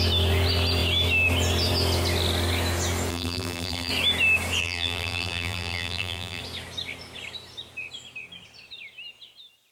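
Birds chirping and singing over a low steady drone. The whole mix fades out gradually to silence near the end.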